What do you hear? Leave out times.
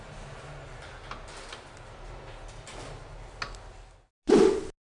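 A Ducati 750 Super Sport bevel-drive engine's gear train is turned over by hand, giving light clicks and a few soft knocks of the gears and handling over a steady low hum; the gears mesh smoothly with no backlash.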